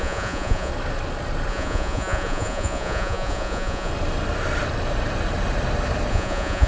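Motorcycle riding noise from the rider's own camera: steady wind rush and road noise over the running of a 2009 Honda Shine's 125 cc single-cylinder engine.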